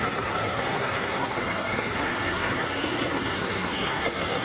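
Steady street noise of traffic with faint voices in the background.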